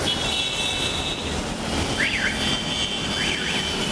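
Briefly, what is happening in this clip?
Busy city road traffic: cars, scooters and motorcycles running past.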